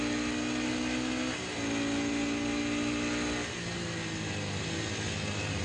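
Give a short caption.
Classic racing motorcycle engine at race pace. It revs up again and again.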